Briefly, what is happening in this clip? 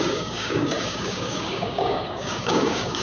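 Detailing brush scrubbing degreaser over the plastic and metal parts of a car's engine bay: irregular scratchy strokes.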